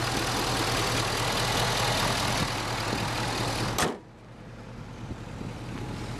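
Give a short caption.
2016 Ford F-250's 6.7-litre Power Stroke V8 turbo-diesel running with the hood open.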